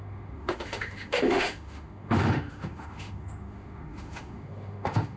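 About five knocks and clunks of kitchen containers being handled and set down on a countertop, the loudest about two seconds in, over a faint low hum.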